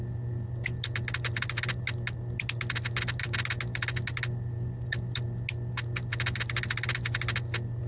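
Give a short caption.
Typing on a smartphone's on-screen keyboard.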